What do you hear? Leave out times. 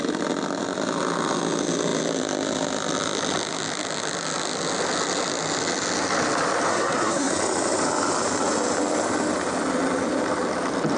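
Model Class 37 diesel locomotive and train running past on model railway track: a steady mechanical running sound with a few faint clicks from the track.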